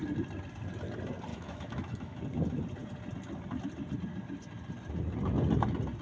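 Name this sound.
outboard motor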